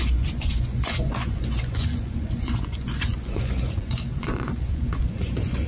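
Printer paper rustling and clicking as hands smooth clear tape along a folded paper plane. There are a few sharp taps in the first second and a brief crinkle about four and a half seconds in, over a faint low hum.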